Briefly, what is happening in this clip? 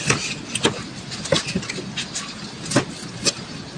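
Chinese cleaver chopping cooked chicken breast on a wooden cutting board.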